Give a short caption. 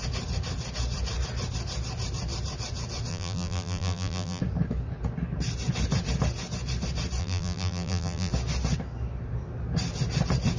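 Wooden stick rubbed rapidly back and forth against the face of an old coin held in a metal holder, a continuous scraping rub as the coin is cleaned.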